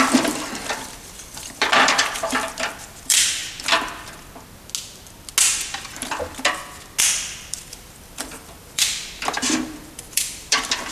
Snapping dry twigs in a metal bucket, inside the chapel at Churchill College, Cambridge UK. Sounds recorded for Menagerie Theatre's 2002-2003 production of Naomi Wallace's "The Retreating World".